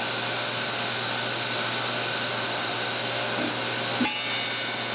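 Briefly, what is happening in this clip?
A few light knocks of hand handling on the machine.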